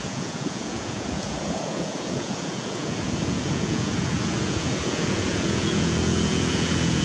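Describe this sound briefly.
Steady rushing outdoor background noise, like distant traffic.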